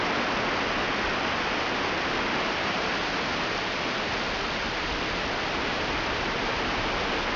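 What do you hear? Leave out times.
A large waterfall rushing: a loud, steady, even noise that does not change.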